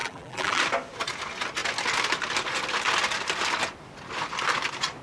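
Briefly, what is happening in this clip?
Aluminium foil crinkling and rustling in irregular bursts as foil-wrapped racks of smoked ribs are pulled open by hand.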